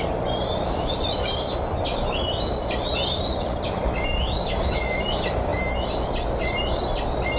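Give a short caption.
Bald eagle eaglets food-begging.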